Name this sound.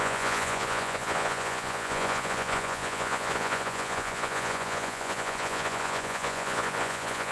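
rain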